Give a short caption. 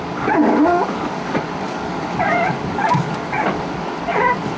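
Four-week-old Havanese puppies whimpering and yipping in short calls.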